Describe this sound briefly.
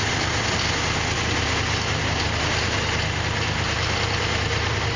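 Beyer Peacock 2-4-0T steam locomotive pulling away, with steam hissing from around its cylinders.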